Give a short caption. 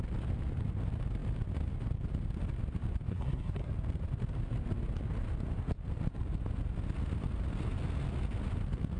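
Steady low wind rumble on the microphone of a camera mounted on a Honda CB500X ridden at road speed, mixed with the motorcycle's running and road noise.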